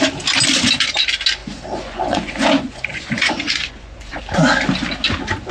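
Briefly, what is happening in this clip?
Loose rock and gravel crunching, clattering and scraping under boots and hands as men climb down a narrow mine shaft, with irregular knocks throughout. Short breaths and grunts from the climbers come and go.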